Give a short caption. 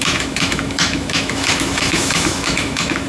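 Light, irregular clicking and ticking of a small screwdriver backing a screw out of a plastic RC car chassis while fingers handle the parts.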